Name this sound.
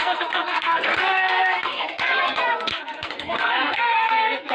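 clapping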